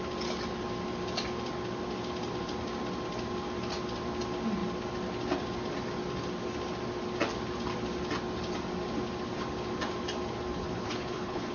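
Eating sounds of crispy fried chicken being torn apart and chewed by hand, with scattered irregular clicks and smacks. Under them runs a steady mechanical hum with a few held tones.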